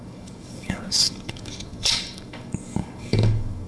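A fixed-blade knife being drawn from its very rigid sheath, the sheath letting go with one sharp click about halfway through, followed by a few lighter clicks and a soft thump.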